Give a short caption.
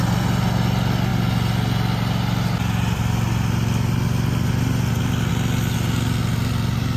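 Toro zero-turn riding mower's engine running steadily under cutting load as it mows grass.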